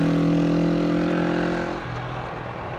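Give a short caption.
A 1973 Honda CB450's parallel-twin engine pulling away. The note drops slightly in pitch and fades.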